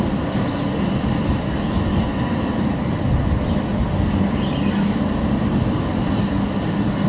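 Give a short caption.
Tram running along street track, heard from inside the passenger saloon: a steady rumble of wheels on rail with a low motor hum and a few faint higher whines.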